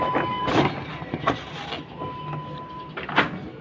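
Paper rustling and crinkling as painted sheets and a crumpled paper towel are handled, in several short bursts, the loudest near the end.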